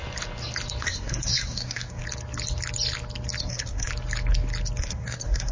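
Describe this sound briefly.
A cat chewing grass: a quick run of small crisp crunching clicks as it bites and chews the blades.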